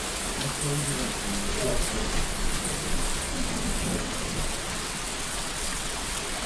H4Z, much rain, wooden house, wind